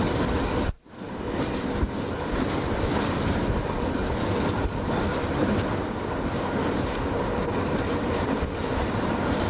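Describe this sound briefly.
A train running at speed, heard at an open side window: a steady, dense noise of wheels on the rails.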